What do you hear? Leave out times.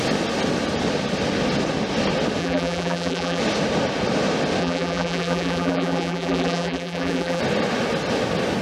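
Ash-rich eruption from Mount Yasur's crater vent.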